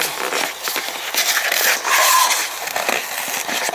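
Cardboard bank box of penny rolls being pulled and torn open by hand: irregular tearing and crinkling of the cardboard.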